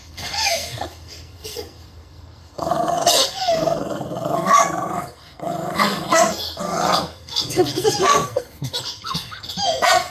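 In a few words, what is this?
dog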